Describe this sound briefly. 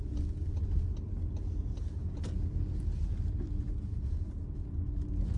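Engine and road noise of a moving car heard from inside the cabin.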